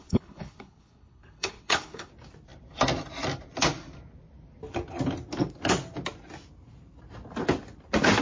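Sharp plastic and sheet-metal clicks and knocks as the tool-less parts of a Sony VAIO RX-450 desktop case are snapped back into place, coming irregularly, a dozen or so in all. The loudest clunk comes near the end as the side panel is pressed on.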